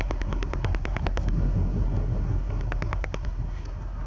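2016 Ford Mustang GT's 5.0-litre V8 idling steadily, heard close to its exhaust tip. A rapid run of sharp ticks, about ten a second, sits over it for the first second and a half and again briefly about three seconds in.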